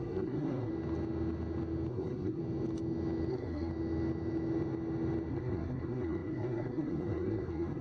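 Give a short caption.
Jet airliner's engines heard inside the cabin at a window seat during the climb after takeoff: a steady roar with a strong low hum and a thin, high, constant whine.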